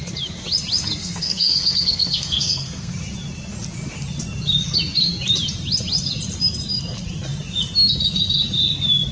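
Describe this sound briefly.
Male blue-and-white flycatcher singing from a treetop.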